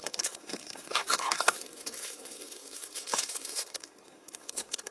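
Tablet being worked out of a tight protective case and the cases handled on a tabletop: a busy run of clicks, scrapes and rubbing, with a couple of short squeaks just over a second in.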